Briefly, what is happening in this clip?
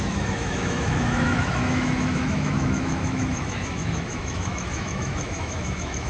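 Outdoor theme-park ambience.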